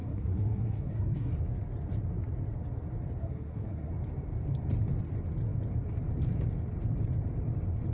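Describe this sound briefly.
Car driving over rough, potholed asphalt, heard from inside the cabin: a steady low road-and-engine rumble with a few faint clicks and knocks scattered through it.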